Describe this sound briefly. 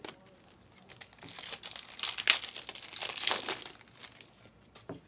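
Foil wrapper of a Panini Select trading-card pack being torn open and crumpled.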